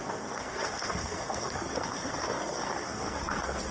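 Water lapping and trickling along the hull of a sea kayak moving slowly on a river, with a few faint drips and small splashes.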